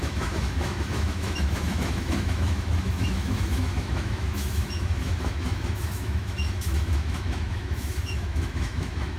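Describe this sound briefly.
Coal hopper cars of a passing BNSF freight train rolling by.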